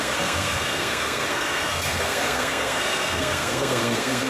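Steady rushing of a hair dryer running, with indistinct voices of people talking in the background.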